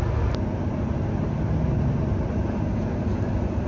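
Heavy diesel construction machinery running steadily, a deep low rumble with no change in pace.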